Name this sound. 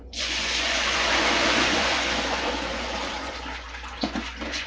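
running water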